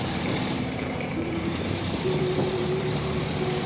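Boat diesel engines running hard under heavy load, over a steady rush of fast-flowing water. The engine note shifts slightly up and down.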